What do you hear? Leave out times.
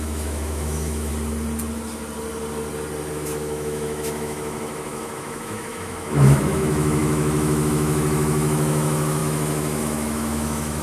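Machine-shop machine tools running: a steady, layered motor hum.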